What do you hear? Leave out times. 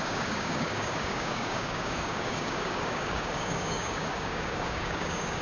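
Mountain headwater stream rushing over rocks and small cascades in a steady, unbroken wash of water noise; the stream is running high from rain.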